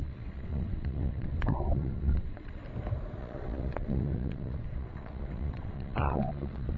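Fast-flowing high-water river rushing around a whitewater kayak, with heavy wind buffeting the microphone. A few sharp paddle splashes stand out, about two, four and six seconds in.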